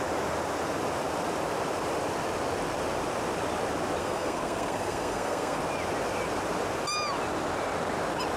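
Steady rush of water tumbling through a brook, with one loud, short ringing call from a black swan about six and a half seconds in and a few faint short chirps around it.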